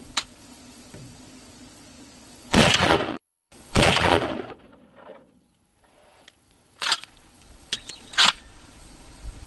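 A .45-70 lever-action rifle, a Cimarron Model 71, firing: two loud reports about a second apart, each trailing off briefly. Near the end come a few quieter sharp clicks and clacks.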